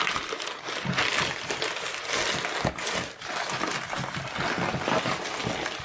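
Plastic poly mailer bag crinkling and tearing as hands rip it open and drag a cardboard box out of it: a continuous run of rustles and small crackles.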